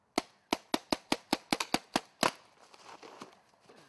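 Paintball marker firing a rapid string of about a dozen sharp shots, roughly five a second, stopping about halfway through, followed by a short stretch of softer noise.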